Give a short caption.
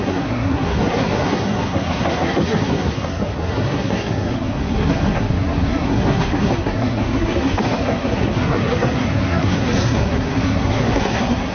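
Double-stack intermodal container train's well cars passing close by at speed: a steady rumble of steel wheels on rail with a running clickety-clack over rail joints.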